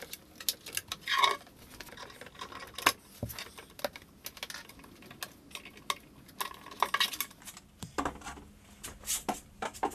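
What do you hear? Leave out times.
Irregular clicks, taps and knocks of electrical cords, plastic plugs and a small hand tool being handled on a wooden workbench and plugged into a cabinet.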